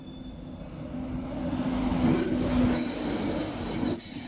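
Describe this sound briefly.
LNER InterCity 225 train (Class 91 electric locomotive with Mk4 coaches) arriving and running along the platform while braking, its wheels and brakes squealing, with a few sharp clunks as wheels pass over rail joints.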